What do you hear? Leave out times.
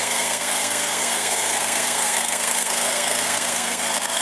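A steady engine drone under a loud, even hiss, running without a break.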